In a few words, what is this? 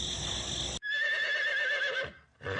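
horse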